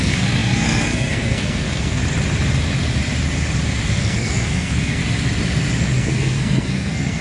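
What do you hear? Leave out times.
A line of motorcycles, among them a three-wheeled roadster, riding past one after another, their engines revving up and dropping as each passes through the bend.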